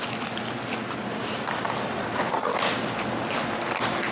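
Plastic cling wrap crinkling and rustling as it is pulled and pressed down over balls of bread dough, with louder crackles about two seconds in and again near the end.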